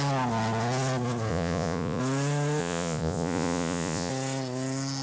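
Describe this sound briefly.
A car engine runs hard close to the microphone, its pitch rising and falling several times as it revs and changes gear, over a hiss of tyres on the snowy road.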